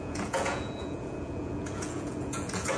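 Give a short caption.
Coins dropped one at a time into a coin-operated washing machine's coin slot, about four short metallic clinks.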